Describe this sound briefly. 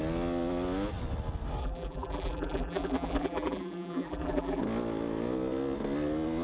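Two-stroke dirt bike engine ridden along a trail.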